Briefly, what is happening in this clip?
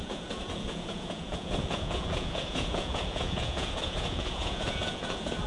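Taipei MRT metro train running, heard on board: a steady loud rumble and rattle of the carriage on the rails.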